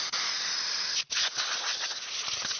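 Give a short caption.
Compressed-air blow gun blasting a long-nozzled jet over a washed, rusty cast-iron engine part to blow it clean and dry.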